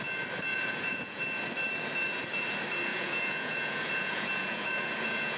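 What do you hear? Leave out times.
Coal train freight cars rolling steadily past through a grade crossing: continuous wheel-on-rail noise with steady high-pitched ringing tones over it.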